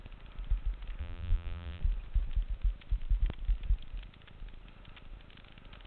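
Mountain bike rolling fast down a dry dirt trail, heard from a loosely mounted helmet camera: irregular low thumps as trail bumps jolt the camera, over a faint hiss. The thumping is heavier for the first four seconds or so, then eases.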